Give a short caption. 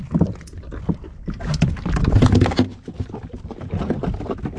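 Sounds aboard a small fishing boat at sea: water against the hull with knocks and clatter from handling on board.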